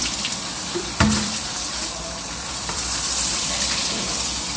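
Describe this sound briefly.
Kitchen tap running steadily into a stainless-steel sink while a cloth and a plastic basin are washed under the stream, with scattered splashes and knocks as the basin is handled.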